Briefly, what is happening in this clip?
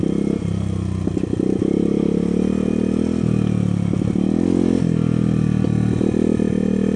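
Sinnis Blade trail motorcycle's engine revving up and down as the throttle is opened and eased off over uneven ground.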